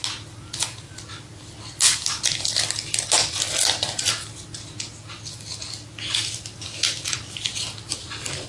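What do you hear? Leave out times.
Small plastic bag of diamond-painting drills crinkling as it is opened and handled over a plastic storage box, with scattered light plastic clicks and one sharp click late on.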